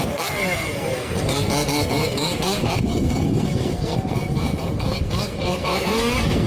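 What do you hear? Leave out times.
Large-scale radio-controlled off-road car's motor revving up and down in repeated bursts as the car accelerates and slows while driving over grass.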